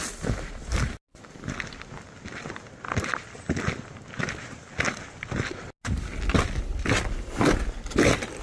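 A hiker's footsteps on a dirt and gravel mountain trail, a steady walking rhythm of about two crunching steps a second. A low rumble comes in near the end.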